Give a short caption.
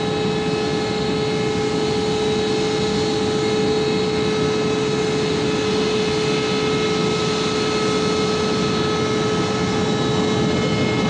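Boeing 747-400 freighter's jet engines on final approach.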